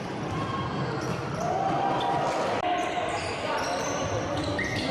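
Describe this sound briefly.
Sports-hall crowd noise during a futsal match.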